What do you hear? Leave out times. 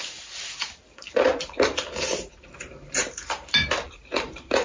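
A person chewing a mouthful of rice and curry, with many short, wet mouth clicks and smacks.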